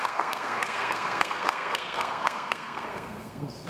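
Audience applauding, dense clapping that dies away about three seconds in.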